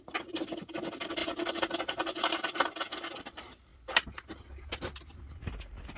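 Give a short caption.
Allen key clicking and scraping against metal bolts as they are turned into a wooden baby cot frame.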